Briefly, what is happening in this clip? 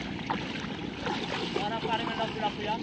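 People talking in short, broken exchanges over a steady background of wind and water noise.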